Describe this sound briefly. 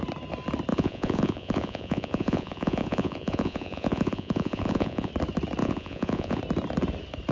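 Grand-finale fireworks barrage: a rapid, continuous string of bangs and crackling shell bursts.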